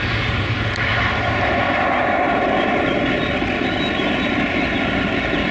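Electroputere 060-DA (LDE2100) diesel-electric locomotive with its Sulzer diesel engine, heard approaching before it comes into sight as a steady engine hum that grows slightly louder. A single sharp click comes about half a second in.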